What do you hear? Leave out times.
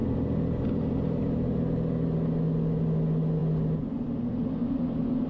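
Heavy engine running steadily under load.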